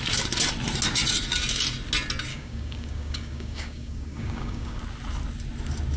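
Light metallic clicks and clinks as a steel mole trap's plate and wire springs are handled with gloved hands and pliers, a scatter of them in the first two seconds or so.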